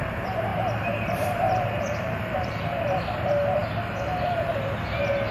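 An animal's long, continuous wavering call, steady in pitch level and warbling up and down without a break.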